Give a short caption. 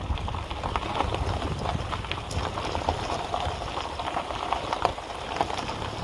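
Outdoor handheld ambience.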